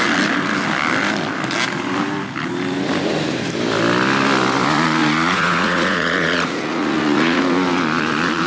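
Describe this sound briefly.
Motocross bikes racing on a dirt track, their engines revving up and down again and again as the riders accelerate and shift gear.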